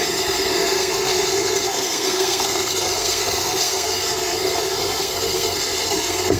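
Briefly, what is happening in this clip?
Electric concrete slab cutter with a 14-inch blade running steadily as it wet-cuts through a concrete roof slab: a continuous even-pitched motor whine under a grinding hiss.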